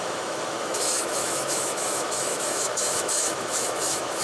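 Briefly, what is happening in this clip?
Airbrush spraying paint onto a small toy part: a steady airy hiss, with short bursts of sharper hiss as the trigger is worked.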